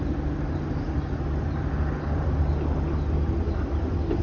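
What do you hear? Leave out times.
Diesel engine of a GE AC44i locomotive running steadily with a low rumble as the light engine creeps closer.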